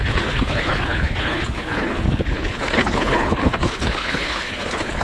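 Polygon Xquareone DH9 downhill mountain bike descending a dirt singletrack at speed: tyres rolling on the dirt with frequent rattles and knocks from the bike over bumps, under steady wind rushing over the microphone.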